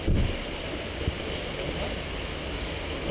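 A single dull thump about half a second in, with a faint tick a second later, over steady wind-like outdoor noise.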